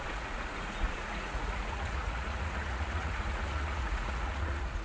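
Small rocky forest stream running, a steady rush of water tumbling over stones. A low steady hum joins about one and a half seconds in.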